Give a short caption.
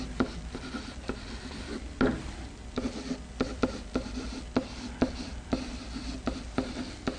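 A pen writing on an interactive whiteboard, faint scratchy strokes and light taps as words are handwritten.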